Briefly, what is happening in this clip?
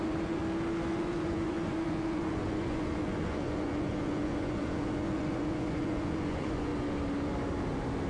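BMW S1000RR's inline-four engine holding a steady highway cruise, with wind rushing over the helmet-mounted microphone.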